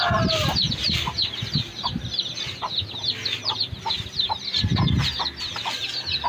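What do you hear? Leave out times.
Chickens clucking.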